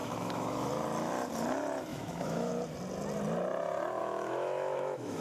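Formula Offroad buggy's engine revving loudly as it climbs a steep sand slope, its pitch swinging up and down about once a second as the driver works the throttle and the wheels scrabble for grip.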